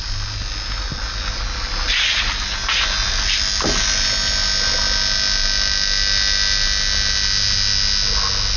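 Steady mains-frequency electrical hum and buzz from a powered salt-water conduction rig with a power dimmer. A few short clicks and scrapes come between about two and four seconds in.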